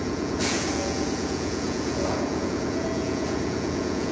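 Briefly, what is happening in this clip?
Meitetsu electric train standing at the platform, its equipment humming steadily.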